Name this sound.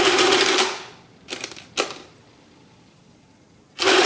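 mechanical calculator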